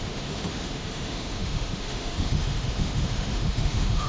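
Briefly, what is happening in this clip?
Road noise inside a moving car's cabin on a wet road.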